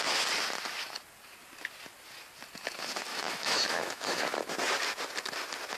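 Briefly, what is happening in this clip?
Soft rustling and scratchy crackling of a cotton duvet cover as a hamster scurries across it.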